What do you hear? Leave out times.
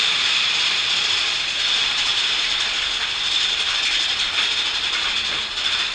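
Mine-train roller coaster being pulled up its chain lift.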